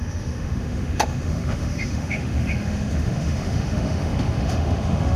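Outdoor ambience: a faint, steady high insect trill over a louder low rumbling background noise, with one sharp click about a second in and three short high chirps around two seconds in.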